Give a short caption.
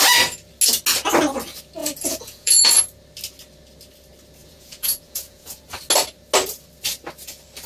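Pneumatic impact wrench fired in short bursts, about a dozen at uneven intervals, breaking loose and running out the bolts on a backhoe loader's gearbox casing. A faint steady hum runs underneath.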